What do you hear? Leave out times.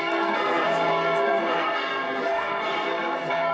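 Church bells ringing a continuous peal, strokes coming quickly one after another and ringing on over each other.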